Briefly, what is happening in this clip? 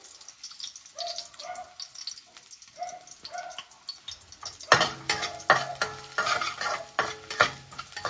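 Metal spatula stirring and scraping chopped garlic around a metal wok on a gas burner, with rapid clicks and taps against the pan. Garlic sizzling in hot oil.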